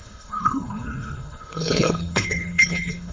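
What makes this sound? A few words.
dishes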